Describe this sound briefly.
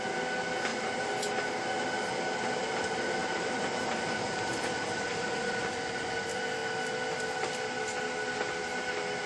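Cabin noise of a Boeing 737-900ER taxiing, heard over the wing: its CFM56-7B jet engines at taxi power give a steady whine of several tones over a hum, and one lower tone slowly rises in pitch.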